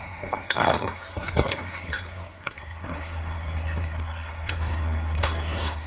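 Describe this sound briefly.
Close-up eating sounds: a sip of juice through a straw.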